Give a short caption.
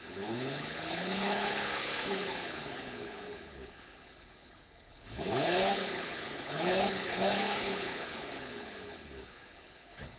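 2010 Cadillac CTS Wagon's 3.6 L DOHC V6 free-revving through its exhaust, heard at tailpipe level.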